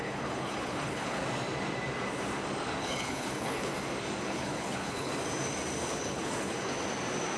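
A New York City Subway 6 train running out along a curving track: a steady, loud rumble of wheels on rail, with high, thin wheel squeal on the curve that comes and goes, clearest in the second half.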